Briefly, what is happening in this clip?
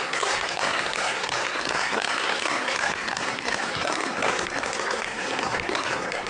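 Audience applauding in a hall.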